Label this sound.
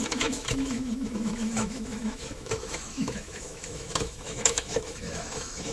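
handling noise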